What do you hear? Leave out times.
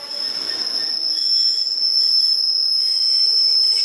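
Class 66 diesel-electric locomotive with its two-stroke EMD engine passing close by.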